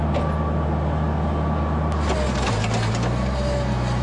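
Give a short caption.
Bobcat 743 skid-steer loader's engine running steadily, its note stepping up and down a few times as it digs, with scattered knocks and scrapes from the bucket working the dirt.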